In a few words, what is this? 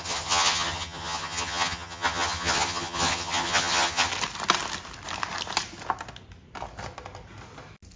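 paper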